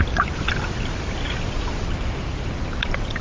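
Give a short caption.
Underwater sound picked up by a diver's camera over a shallow rocky reef: many scattered sharp clicks and crackles, with several short bursts of bubbling and water rush.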